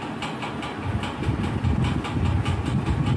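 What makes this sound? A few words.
dog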